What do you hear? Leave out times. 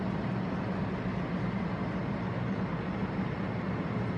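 Steady mechanical hum and hiss of a running air conditioner.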